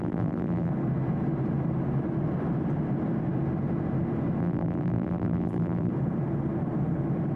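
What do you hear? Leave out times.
Steady cabin noise inside a Boeing 737-800 in flight: the low hum of its CFM56-7B turbofans and the rush of air along the fuselage, with a faint high whine held at one pitch.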